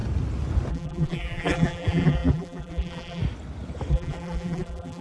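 Wind buffeting the microphone in a low, uneven rumble, with a sharp crunch of a footstep on loose rock about a second in.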